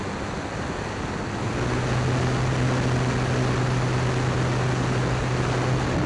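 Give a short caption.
Electric motor and propeller of a Dynam Waco RC biplane in flight, heard from a camera on the plane.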